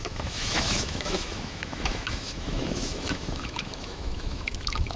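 Water splashing as a small fish is brought in with a landing net in shallow river water: a short burst of splashing about half a second in, then scattered sharp ticks of dripping and net movement.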